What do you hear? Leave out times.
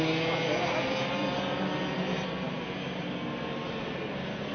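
Two-stroke racing kart engines passing at speed.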